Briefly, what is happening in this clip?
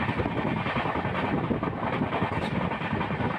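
Janshatabdi Express passenger train running on the rails: a steady rumble with wheel clatter over the track.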